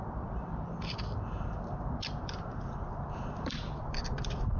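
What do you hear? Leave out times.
Screwdriver tip scraping and prying at the metal remains of an old rear output seal in a transmission's aluminium tailhousing.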